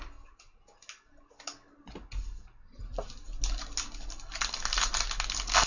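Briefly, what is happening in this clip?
Trading card pack wrappers being torn open and crinkled as packs of baseball cards are opened, in several spells of rustling separated by quieter pauses.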